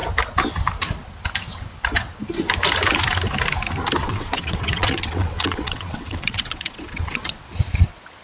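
Typing on a computer keyboard: a fast, irregular run of key clicks that stops shortly before the end.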